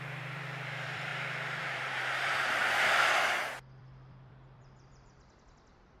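An SUV driving past on a road, its tyre and engine noise swelling as it comes closer, then cut off abruptly about four seconds in. A low steady hum runs underneath, and after the cut there is only faint outdoor ambience.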